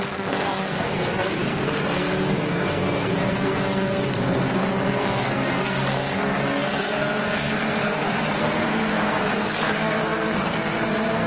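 A pack of compact-class dirt-track race cars running hard around the oval. Their small four-cylinder engines give a steady, dense drone of many overlapping pitches that shift as the cars go by.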